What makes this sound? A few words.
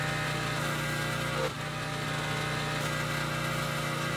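pressure washer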